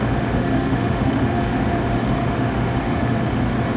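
Steady background hum of kitchen machinery: an even low drone with a faint thin whine running through it, with no distinct events.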